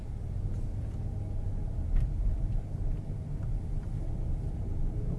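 A vehicle driving, with a steady low rumble of engine and road noise. Near the end a car horn starts sounding, one steady held blast.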